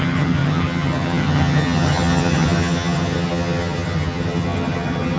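Jet engine roar from a four-ship formation of F-16 Fighting Falcons passing overhead: a steady, deep rumble.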